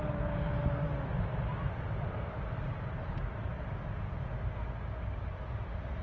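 Boeing 747's four jet engines rumbling at climb thrust as the airliner climbs away, the deep roar slowly fading.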